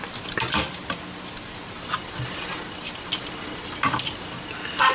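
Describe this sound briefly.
Scattered sharp clicks and knocks of plastic and sheet-metal parts being handled inside an opened server power supply, as the fan assembly is lifted and set back in the case. There are about eight separate taps, spaced irregularly.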